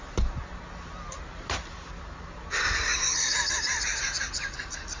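Two sharp taps about a second apart over quiet room tone. About halfway, a faint high hiss with soft chirps comes in.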